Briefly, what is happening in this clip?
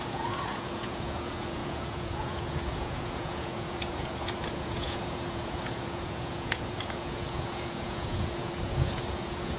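Insects chirping in the grass in a rapid, even pulse.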